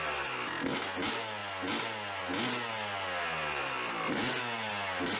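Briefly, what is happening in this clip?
Yamaha YZ250 two-stroke dirt bike engine idling with a fast, even popping beat.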